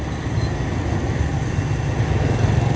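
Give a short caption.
Riding noise from a moving motorbike: low wind rumble on the microphone with engine and tyre noise, growing louder as it gathers speed, over passing street traffic.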